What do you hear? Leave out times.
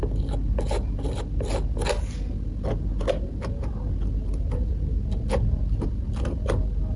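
Metal palette knife scraping and spreading thick texture paste over a canvas, in a run of short scratchy strokes.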